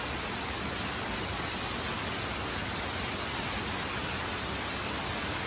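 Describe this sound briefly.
An artificial waterfall, with water falling in sheets over stone-block walls into a pool, making a steady, even rush.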